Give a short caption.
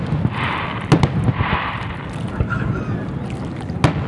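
Fireworks display: aerial shells bursting in about ten sharp bangs at uneven intervals over a steady low rumble.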